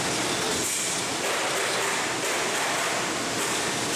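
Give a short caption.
Loud, steady din of workshop machinery: a dense hiss with a low hum underneath, and a few faint knocks and clinks of metal parts being handled.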